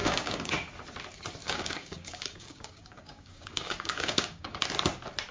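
Plastic bag of seed-starting mix crinkling and crackling as it is handled and pulled open: an irregular run of sharp little clicks.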